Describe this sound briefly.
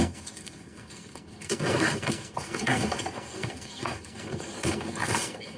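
Cardboard shipping box being handled and opened: several sharp knocks and taps against the box, with quieter scraping and rustling as the tape across its top is cut and pulled.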